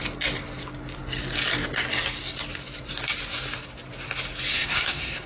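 Small kraft paper envelope being opened by hand and sticker cards slid out of it: a string of short, sharp paper crackles and rustles.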